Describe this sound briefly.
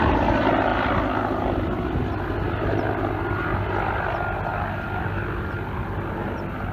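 A helicopter flying past overhead, its rotor and engine sound steady.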